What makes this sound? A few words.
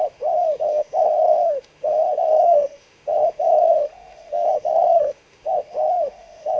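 spotted dove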